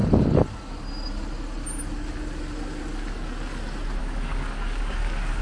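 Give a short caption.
Street traffic going by on a snowy road.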